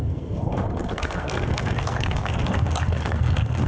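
Audience applauding, the clapping thickening over the first second, over a low rumble of wind on the microphone.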